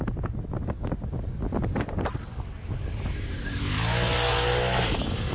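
Off-road vehicle engine running while driving over sand dunes, with wind buffeting the microphone and a steady stream of knocks from the bumps. About four seconds in, an engine revs up hard and holds for about a second under a rush of hiss.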